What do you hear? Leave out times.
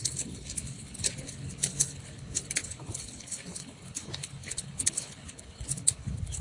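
Meat cleaver clicking and tapping against a wooden log while pork skin and fat are sliced by hand.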